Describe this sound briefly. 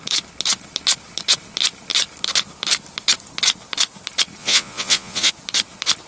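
Antler being ground on an abrasive stone.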